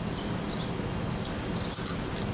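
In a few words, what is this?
cheese grater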